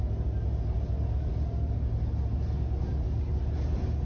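Volvo B7TL double-decker bus's six-cylinder diesel engine running steadily with a loud, even low rumble.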